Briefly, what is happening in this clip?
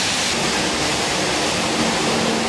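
Steady rushing noise of an LCAC hovercraft running over the sea: its shrouded fans, air cushion and spray.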